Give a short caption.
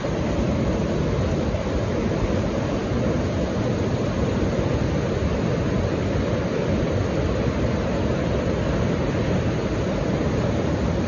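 Steady rushing of whitewater: a large river pouring through a boulder rapid, a constant deep noise with no breaks.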